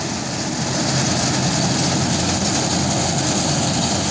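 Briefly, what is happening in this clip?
Tractor engine running steadily under load while driving a straw reaper through wheat stubble: a constant low engine hum under a broad rushing noise from the machinery.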